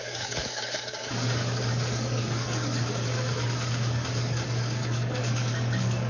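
Arcade medal-counting machine running as it counts a bucket of medals: a steady motor hum with a continuous rattle of tokens passing through. It ends near the end with a short beep.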